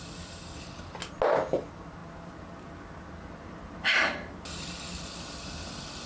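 Fidget spinner being tossed and caught between the hands: a sharp clack about a second in with a softer one just after, then a short breath around three and a half seconds in, over a faint steady hiss.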